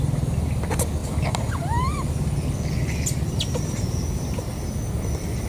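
Outdoor background with a steady low rumble and a few faint high ticks. About one and a half seconds in there is one brief rising animal call.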